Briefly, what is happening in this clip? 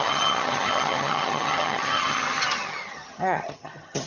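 Electric heat gun blowing steadily, its fan giving a steady whine.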